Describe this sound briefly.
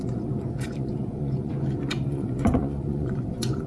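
Chewing and small mouth clicks and smacks of someone eating fried rice and fried egg by hand, over a steady low hum.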